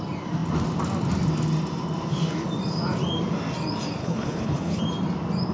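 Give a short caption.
GVB Amsterdam tram running along its tracks, heard from on board: a steady low rumble of wheels and running gear with a faint steady whine.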